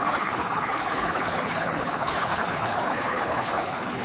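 Steady din of an indoor amusement arcade: game machines running with a low hum under chatter.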